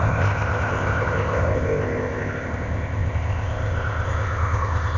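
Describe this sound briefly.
Al-Ghazi farm tractor's diesel engine running hard while the tractor is stuck in deep mud and trying to drive out.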